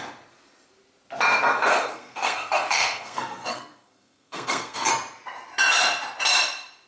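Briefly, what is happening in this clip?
Small birds landing and pecking at a tube seed feeder, in repeated bursts of clattering, clinking taps separated by short pauses.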